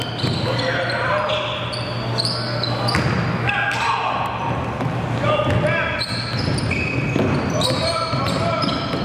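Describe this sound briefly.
Basketball being dribbled on a hardwood gym floor during live play, with players and onlookers calling out in a reverberant gym over a steady low hum.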